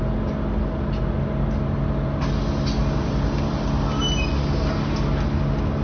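Scania N280UD bus's biogas engine idling steadily, heard from inside the passenger cabin, with a few faint clicks and a short high tone about four seconds in.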